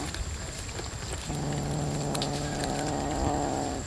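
A cat growling low over its food in two long, drawn-out stretches, the second starting about one and a half seconds in. A few sharp clicks come near the end.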